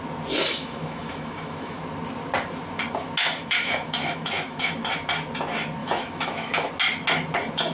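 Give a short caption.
A metal spoon scraping and clicking against the inside of a terracotta bowl as the last of a garlic and parsley paste is scooped out.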